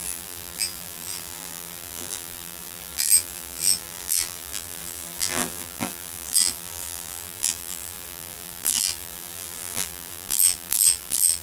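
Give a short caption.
Blacksmith's hand hammer striking red-hot steel on an anvil.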